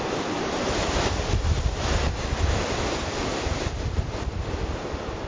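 Very strong mountain wind gusting through the trees, a loud unbroken rushing like surf, with low rumbling buffeting on the microphone.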